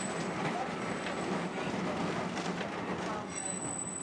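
Preserved Rotterdam museum tram running on curving street track, heard from inside the car: a steady rumble and rattle of wheels on rail, with a thin high wheel squeal that grows stronger near the end.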